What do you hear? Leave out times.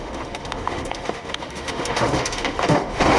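Storm-driven rain and flying debris pelting a car, heard from inside the cabin.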